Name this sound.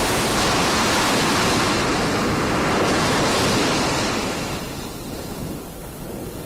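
water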